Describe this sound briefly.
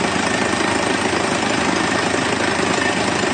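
Borewell drilling rig running under load: a loud, steady mix of engine, air and hammering noise as the drill works and compressed air blows rock dust up out of the hole.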